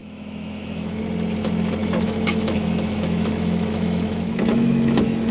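Excavator engine running steadily, heard from inside the cab, with scattered clicks and rattles; the hum fades in over the first second.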